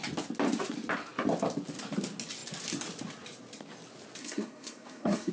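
A dog scrambling after small bouncing balls on a laminate floor: scattered taps and clicks of claws and balls, with one sharp knock a little after five seconds in.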